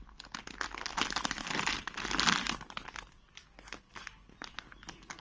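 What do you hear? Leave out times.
Paper courier envelope being torn open and crumpled by hand, with a few soft low thumps.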